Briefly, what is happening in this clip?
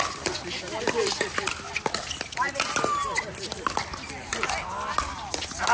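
Pickleball paddles hitting a plastic ball in rallies, sharp pocks at irregular intervals all through, with people's voices in the background.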